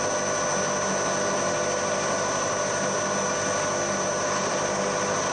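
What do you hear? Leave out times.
Hafco HM 54GV milling machine running, with an end mill taking a skimming cut across the top of an aluminium block. A steady machine whine throughout.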